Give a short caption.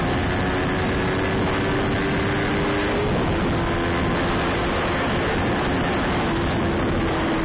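Single-cylinder 150cc motorcycle engine ridden hard.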